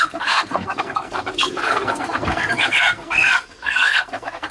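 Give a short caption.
Roosters crammed in bamboo baskets clucking and crowing continuously.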